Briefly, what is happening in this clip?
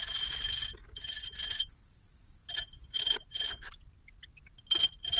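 A flat metal file rasping against a small metal door-lock part in repeated short back-and-forth strokes, some quick and some drawn out, with short pauses between runs. A thin high ring sounds along with the strokes.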